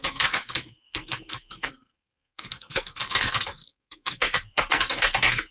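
Typing on a computer keyboard in four quick runs of keystrokes with short pauses between them.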